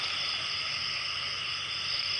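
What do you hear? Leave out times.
Steady night chorus of insects and frogs: a pulsing high trill over fainter lower calls, with scattered soft taps and rustles through wet grass.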